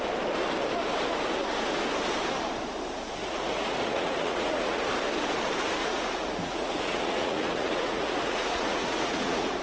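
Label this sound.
surf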